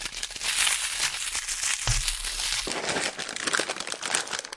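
A cereal box being opened: the cardboard top tearing open, then the clear plastic inner bag crinkling and rustling as it is pulled apart. The rustling pauses briefly a little before halfway.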